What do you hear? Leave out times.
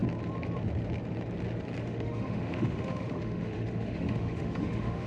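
Car driving in heavy rain on a wet road: a steady low engine and tyre hum, with rain crackling and ticking on the car's body and glass.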